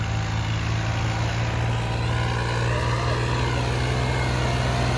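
Tractor diesel engine running steadily under load, slowly getting louder, while the tractor is stuck in deep mud with its rear wheels churning.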